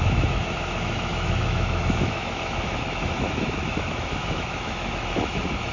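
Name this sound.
tractor engine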